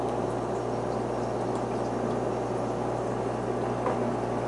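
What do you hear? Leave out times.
Aquarium filter running: a steady watery bubbling noise with a low hum.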